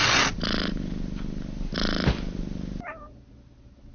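Cat purring, swelling about every second and a half, cutting off suddenly about two and a half seconds in; near the end a cat gives a short meow that rises and falls.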